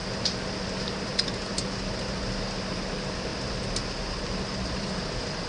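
Steady low hum and hiss of background room noise, with a few faint, short clicks.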